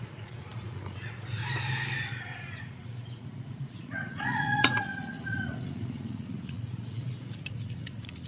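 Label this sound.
rooster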